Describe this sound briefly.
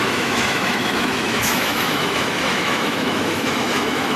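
Freight train's intermodal container wagons rolling past at about 80 km/h: a steady noise of steel wheels running on the rail, with faint high ringing tones above it.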